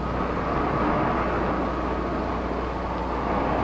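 Steady low rumble and hiss with a constant low hum underneath, and no distinct events.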